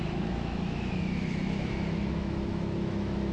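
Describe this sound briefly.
Racing go-kart engine running at fairly steady revs.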